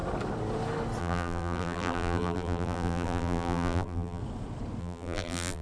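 Lexus IS 200's two-litre straight-six engine working hard under heavy throttle as the car accelerates in a low gear. The sound drops back about three and a half seconds in as the throttle eases.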